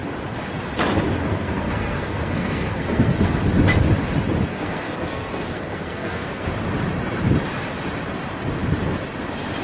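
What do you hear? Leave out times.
Freight train cars rolling past, the wheels clacking over the rail joints with an irregular rhythm.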